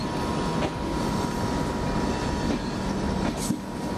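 Malwa Express passenger coaches running slowly on a curve into a station, heard from an open coach door: a steady rumble of wheels on rail with a thin, steady whine from the wheels on the curve.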